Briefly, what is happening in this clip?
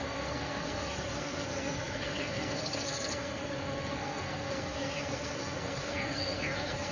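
Insect chorus chirring.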